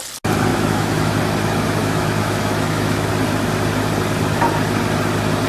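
Steady hum of a kitchen exhaust fan running over the stove, with a low drone under an even hiss. It starts abruptly at a cut about half a second in.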